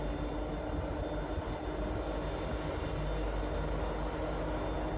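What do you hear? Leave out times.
CN diesel freight locomotives running, a steady engine drone with a low rumble that grows louder as the train approaches.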